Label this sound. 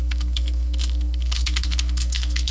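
keyboard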